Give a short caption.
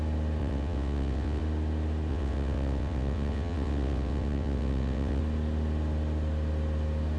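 Cessna 172 Skyhawk's piston engine and propeller droning steadily in cruise, heard from inside the cabin.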